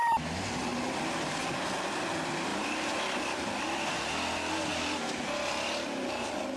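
Rock buggy's engine revving hard as it climbs a rock ledge, its pitch rising and falling with the throttle. It opens with half a second of a loud, held high note before a sudden cut to the engine.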